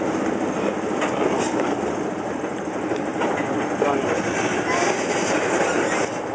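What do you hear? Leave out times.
Open passenger car of a small park train running along the track: a steady noise of wheels on rails and the car rattling, with a few scattered clicks from the rail joints.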